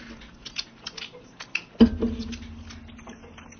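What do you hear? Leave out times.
Close-miked eating sounds: people biting and chewing fried chicken drumsticks, a string of short wet mouth clicks and smacks.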